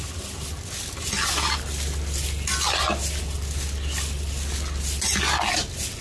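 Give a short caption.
A spoon stirring and scraping food in a metal cooking pot in irregular strokes.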